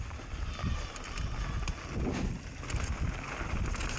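Wind buffeting the camera's microphone on a mountain bike descending fast, with low rumbling from the rough ground and scattered sharp knocks and rattles from the bike.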